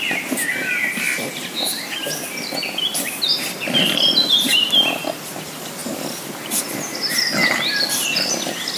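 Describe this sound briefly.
Two dogs, one a French bulldog, growling and grunting in play as they wrestle.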